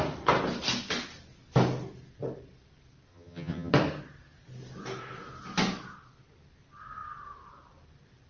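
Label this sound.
bonsai wiring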